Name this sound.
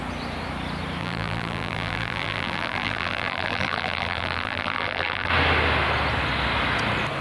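turboprop airliner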